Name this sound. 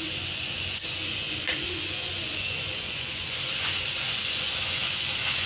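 frying oil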